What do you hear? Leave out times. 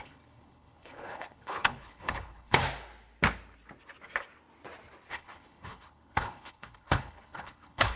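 Hard plastic grille parts of a Honda Pilot being handled and shifted on a bench.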